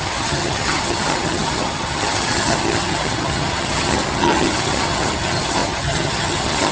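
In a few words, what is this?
water outflow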